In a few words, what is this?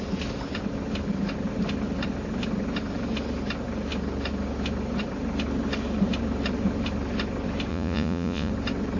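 turn signal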